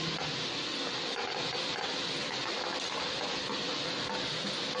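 Chopped carrots and green beans being slid by hand off a steel plate into a pressure cooker: scattered light clicks and taps of the pieces landing, over the steady sizzle of the masala frying in oil.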